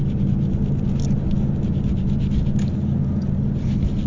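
A rockfish being scaled with a metal scaling tool: quick, irregular scraping strokes against the fish's scales. Under it runs a steady low engine hum.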